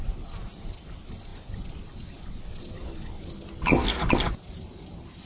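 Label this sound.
insect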